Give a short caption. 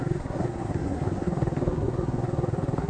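Yamaha motorcycle engine running steadily at low road speed, heard from the rider's seat.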